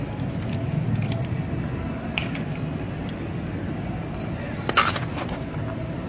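Light scrapes and knocks of a metal garden trowel working loose soil, with one sharper knock about four and a half seconds in, over a steady low background rumble.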